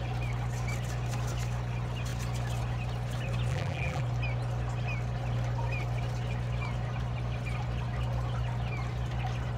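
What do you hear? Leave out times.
A brood of newly hatched quail chicks peeping, many short, high chirps overlapping throughout, over a steady low hum.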